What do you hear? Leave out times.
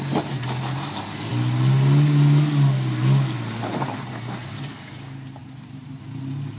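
Electric winch on a Toyota 4Runner pulling the truck up a muddy hill climb, its motor humming steadily under load with the truck's engine running.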